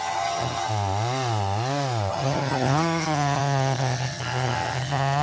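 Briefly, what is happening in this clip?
Solo by AL-KO 652 gasoline chainsaw's two-stroke engine running at high speed while cutting through a log, its pitch wavering as the chain loads and frees.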